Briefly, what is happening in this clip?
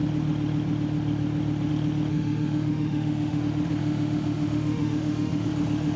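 2014 SRT Viper GTS's 8.4-litre V10 idling steadily, its note shifting slightly a couple of times.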